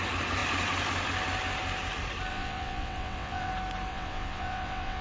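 1997 Ford F-250's 7.3-litre Power Stroke V8 turbo-diesel idling with a steady low rumble. From about a second in, a warning chime beeps about once a second over it.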